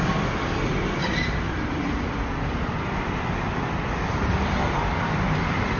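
Steady city traffic noise: a low, continuous rumble of passing vehicles.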